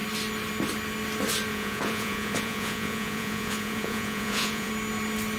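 Stepper motor of a 3018 CNC router driving the X axis at a constant 500 mm/min feed: a steady whine held on one pitch, with a few faint clicks.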